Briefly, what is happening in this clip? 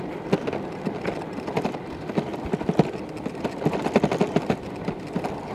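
Riding noise from a Sur Ron X electric dirt bike on a rough dirt track: the tyres and chassis rattle over ruts and loose dirt, giving a steady rough rush with many small knocks.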